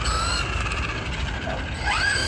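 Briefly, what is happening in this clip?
Losi Baja Rey 2.0 RC truck's brushless electric motor whining as it drives.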